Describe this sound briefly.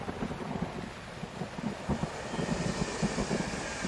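A locomotive-hauled passenger train passing close by on electrified track: the sound jumps up suddenly as the locomotive arrives.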